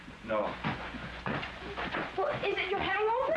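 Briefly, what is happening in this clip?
People's voices in short bursts of speech.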